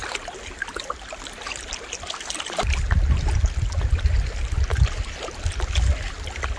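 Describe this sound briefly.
Wind gusting across the microphone in deep rumbling buffets.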